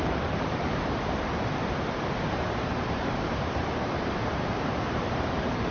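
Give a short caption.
Steady rushing of falling water from a small cascade pouring into a pool.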